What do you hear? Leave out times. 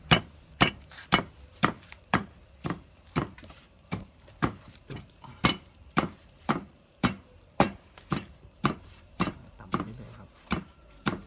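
Long wooden pestle pounding food in a mortar.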